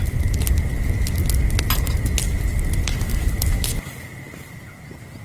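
Wood fire crackling, with irregular sharp pops over a low rumble and a faint steady high tone. About three and a half seconds in it cuts off and only a fainter background remains.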